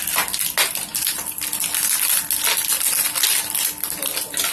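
Small plastic Lego pieces clicking and rattling as they are handled, with a plastic bag crinkling; the clicks come irregularly, several a second.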